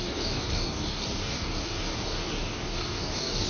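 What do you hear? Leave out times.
Steady rush of churning water with a low rumble underneath, from a passenger ferry manoeuvring close alongside a pier.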